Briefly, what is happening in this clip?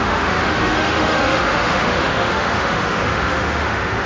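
A steady low engine hum from work trucks running.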